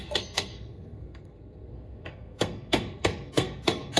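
A hammer taps a screwdriver wedged into the gasket seam of a Sterling 10.5 rear differential cover, driving it in to break the stuck old gasket seal. A few sharp taps about three a second, a pause of about two seconds, then a steady run of taps at the same pace.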